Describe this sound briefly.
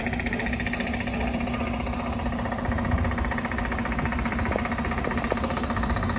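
An engine idling steadily, with an even pulsing hum.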